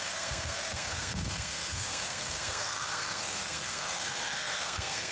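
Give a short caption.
Garden hose spray nozzle shooting a steady jet of water onto mud-caked plastic toy trucks and the concrete floor: a continuous hiss with splashing.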